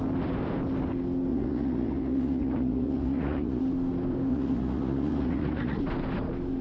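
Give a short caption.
Jet ski engine running steadily at cruising speed.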